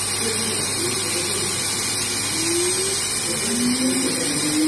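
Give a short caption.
CNC-4040 cast-iron milling machine cutting aluminium: steady spindle whine and hiss of the cut.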